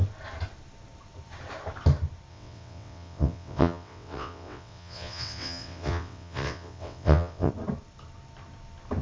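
Irregular muffled thumps and rustling from a cat's furry body pressed against the camera's microphone, about a dozen soft bumps with no steady rhythm.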